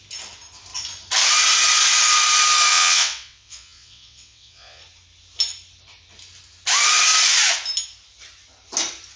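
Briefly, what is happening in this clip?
Air impact wrench run in repeated short bursts.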